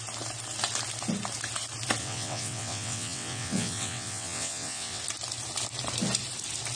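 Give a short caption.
An egg frying in a Dreepor electric cooker's non-stick pan: steady sizzling and crackling with frequent sharp pops, over a low steady hum.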